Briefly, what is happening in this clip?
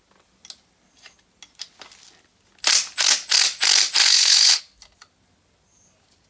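Ratchet wrench and cordless driver working the mounting-clamp bolt on a replacement blower motor: about six short bursts of rapid mechanical clicking.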